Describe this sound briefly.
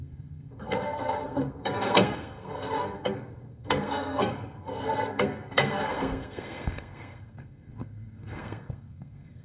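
Go-kart pedal linkage being worked: steel pushrods, rod ends and coil return springs rubbing and clattering.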